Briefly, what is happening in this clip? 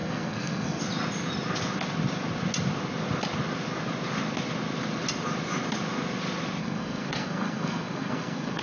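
Machete chopping into a coconut husk.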